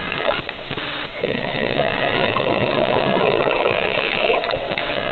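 Scuba diver's exhaled breath bubbling out of the regulator, heard underwater: a burst of bubbling starts about a second in and lasts some four seconds.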